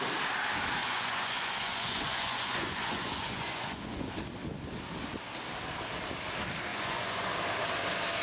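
Wind and outdoor noise on the microphone as a pack of road cyclists rides past. The noise dips about four seconds in and swells again near the end.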